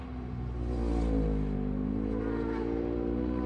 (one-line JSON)
{"title": "Unnamed Road, Louth, UK - British Superbikes 2005 ... Superbikes(contd)", "date": "2005-08-27 15:00:00", "description": "British Superbikes 2005 ... Superbikes(contd) ... Cadwell Park ... one point stereo mic to minidisk ...", "latitude": "53.31", "longitude": "-0.06", "altitude": "116", "timezone": "Europe/London"}